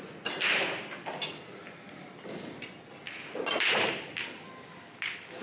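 Nine-ball break shot on a pool table: the cue ball is driven hard into the rack about half a second in, scattering it, followed by balls clacking together and off the cushions. A louder knock comes about three and a half seconds in.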